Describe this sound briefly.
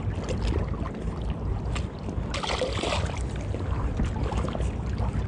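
Small white bass being unhooked and released by hand: scattered clicks of lure, hook and hands over a steady wash of wind and water at the bank.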